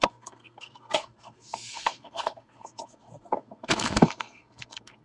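Clear plastic packaging crinkling and crackling as it is handled, with many small clicks and louder rustles at the start, about one and a half seconds in and about three and a half seconds in.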